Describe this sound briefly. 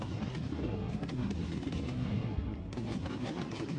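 Fireworks display going off in a dense barrage: many rapid sharp bangs and crackles over a continuous low rumble.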